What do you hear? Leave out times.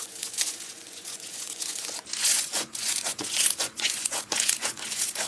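Hands crushing crunchy slime.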